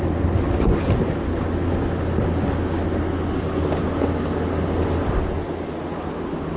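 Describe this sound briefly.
Knocks, clicks and cardboard rustling of someone rummaging by hand through a cardboard box of piston ring packages.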